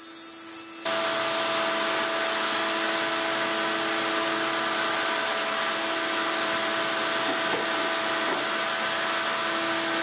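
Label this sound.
CNC mill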